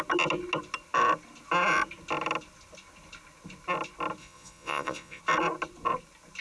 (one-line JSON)
{"title": "Lithuania, Paluse, pontoon", "date": "2012-09-09 16:45:00", "description": "contact microphone between the planks of a pontoon...strangely, it also has captured a voice of my 7 months old son:)", "latitude": "55.33", "longitude": "26.10", "altitude": "138", "timezone": "Europe/Vilnius"}